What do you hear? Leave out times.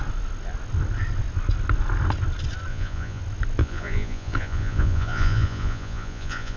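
Low rumbling wind and movement noise on a helmet camera's microphone, with faint, indistinct voices.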